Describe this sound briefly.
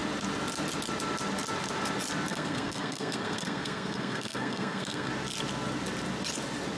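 A fox squirrel gnawing through a green branch: irregular crisp clicks and crunches of its teeth cutting the fibres, coming in quick clusters with short pauses between.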